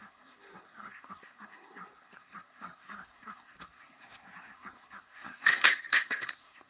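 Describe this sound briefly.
Khaki Campbell ducks quacking.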